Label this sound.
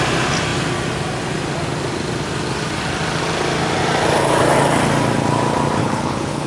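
vehicle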